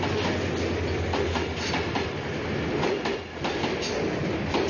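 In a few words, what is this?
train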